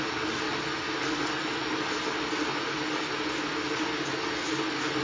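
A pot of gungo peas at a rolling boil on the stove, a steady rushing hum with faint pops, as washed rice is tipped in from a mesh strainer.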